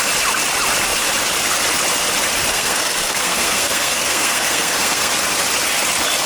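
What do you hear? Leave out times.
Steady rush of running water, even and unbroken, with faint thin high tones above it now and then.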